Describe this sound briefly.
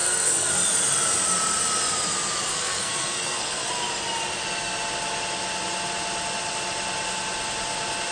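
Vertical milling machine spindle running with a drill chuck fitted.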